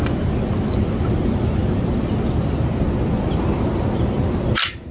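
Steady low rumbling noise, then a single sharp click about four and a half seconds in, after which the background falls quieter.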